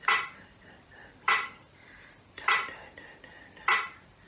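Metronome clicking a slow, even beat, about one click every 1.2 seconds (roughly 50 beats a minute), four clicks in all.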